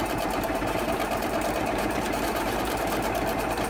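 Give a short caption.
Tinplate Doll zoo steam-toy accessory running, its turntable of animals going round.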